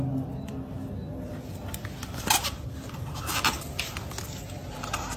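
Knife blade scraping and cutting along the seam of a durian's thick, spiky husk, with a few sharp cracks as the husk splits open.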